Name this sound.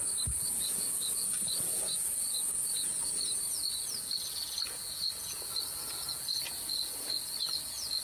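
insect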